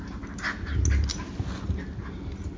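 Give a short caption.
Miniature Schnauzer and Great Dane play-fighting on carpet.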